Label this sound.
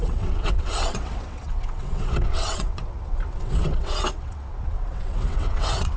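knife chopping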